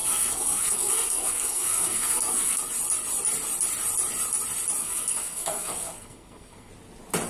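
Metal spoon stirring a thickening milk and sago mixture in a steel pan, scraping around the bottom in a steady rhythm of about three strokes a second. The stirring stops about six seconds in, and a sharp knock follows near the end.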